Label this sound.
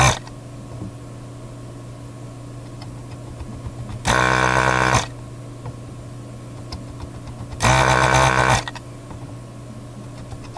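desoldering gun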